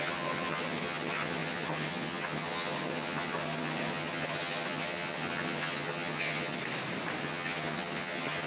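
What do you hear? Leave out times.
Steady, high-pitched insect chorus, a continuous shrill trill.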